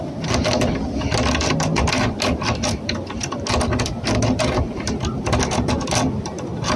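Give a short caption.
Lock pick and tension wrench working inside a Travex pin-tumbler door lock cylinder: a steady run of rapid, irregular metallic clicking and scraping as the pins are picked one by one.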